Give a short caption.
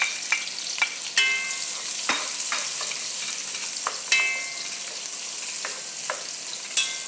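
Chopped onion hitting hot oil in a pot and sizzling loudly, with a spoon clinking and scraping against the pot as it is stirred.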